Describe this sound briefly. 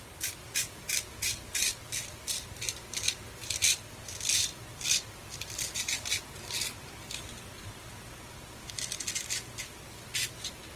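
Straight razor scraping stubble through shaving-soap lather on the chin and neck.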